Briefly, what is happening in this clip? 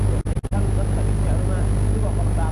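A man talking steadily throughout, over a constant low hum and a thin high-pitched whine.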